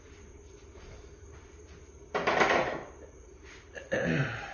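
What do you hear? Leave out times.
Handling noise from engine parts.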